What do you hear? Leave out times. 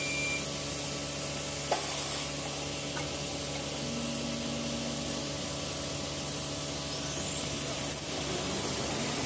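Maxi roll paper rewinding machine starting up in a paper mill.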